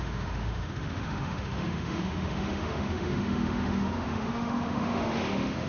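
Kawasaki Barako 175 motorcycle's single-cylinder four-stroke engine running at a steady idle.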